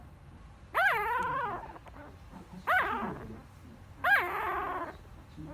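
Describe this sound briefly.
Nine-day-old Labrador Retriever puppy crying in four short high squeals that rise and fall in pitch.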